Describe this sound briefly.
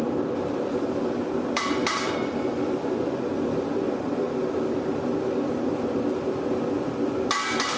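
Homemade forced-air propane casting furnace running steadily, its microwave-oven blower and burner giving a constant hum.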